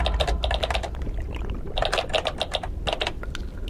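Computer keyboard typing: three quick runs of keystrokes with short pauses between them.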